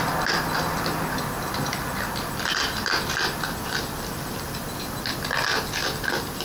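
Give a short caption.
Red fox eating from a bowl.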